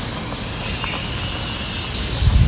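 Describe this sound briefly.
Stockpot of chicken and bones at a rolling boil, bubbling steadily.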